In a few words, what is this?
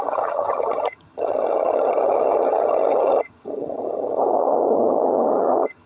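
sound machine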